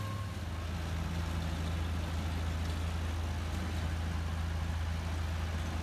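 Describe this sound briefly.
Massey Ferguson 385's four-cylinder diesel engine running steadily under load while driving a PTO-powered Cel Mak silage harvester cutting berseem.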